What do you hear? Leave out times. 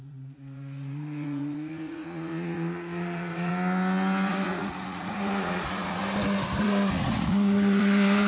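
A classic rally car's engine coming up the stage under hard acceleration.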